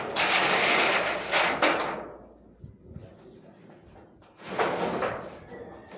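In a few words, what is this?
metal roofing sheet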